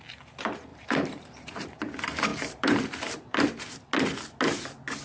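A small hand scrub brush scrubbing grime out of a window's sliding track in short, hard strokes, about one or two a second.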